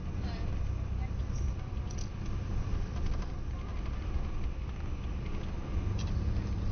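Steady low rumble of a car driving: engine and road noise heard from the moving car.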